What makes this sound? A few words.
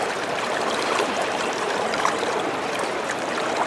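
stream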